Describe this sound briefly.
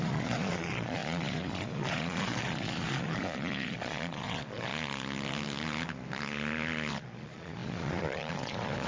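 Racing ATV engine revving up and easing off over and over, its pitch rising and falling.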